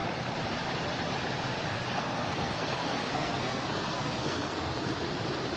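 Steady rushing of a rocky stream and waterfall.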